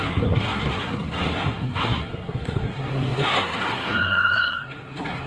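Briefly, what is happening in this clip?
Komatsu hydraulic excavator's diesel engine running steadily under load as it works the boom and bucket, with scattered knocks and scrapes of the steel bucket against stone.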